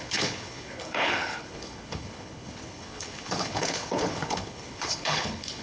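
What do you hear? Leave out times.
Small glass spice jars and their lids clinking and knocking on a glass-top stove in scattered sharp taps as the jars are being refilled with spices.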